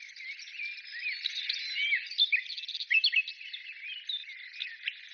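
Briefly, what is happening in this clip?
Many small songbirds chirping and trilling at once in a dense, continuous chorus.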